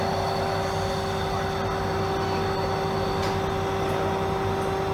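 CNC lathe running: a steady machine hum with a constant mid-pitched tone.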